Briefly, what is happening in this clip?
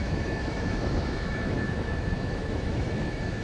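F-4EJ Kai Phantom II jets with their J79 turbojets idling on the ground: a steady roar under a constant high whine.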